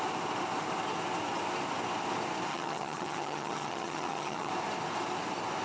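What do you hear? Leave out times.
Belt-driven rice milling machine, powered by an electric motor, running steadily while it separates the husk and chaff from the rice: a constant, even mechanical noise that does not change.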